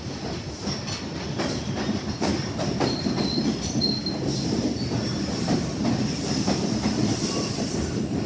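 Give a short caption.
MBTA subway train rolling through the station, steel wheels clattering on the rails with a steady rumble. A few brief high wheel squeals cut through.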